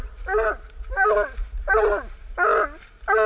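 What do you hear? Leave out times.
A dog barking.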